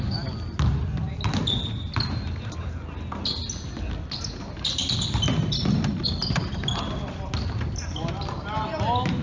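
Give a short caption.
Basketball game in a gym: a ball dribbled on the hardwood floor, knocking steadily, with short high sneaker squeaks and players and spectators calling out.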